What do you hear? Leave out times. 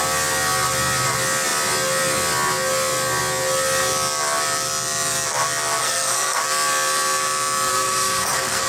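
Electric dog grooming clippers running with a steady buzz as they are worked through a thick coat.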